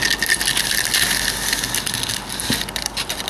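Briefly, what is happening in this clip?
Two eastern Hercules beetles grappling: continuous scratchy crackling as their clawed legs and horns scrape on foam and on each other's shells, with many small clicks.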